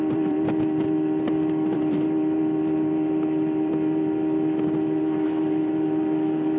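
Boat motor running at a steady speed, a droning hum that holds one pitch throughout, with scattered light knocks.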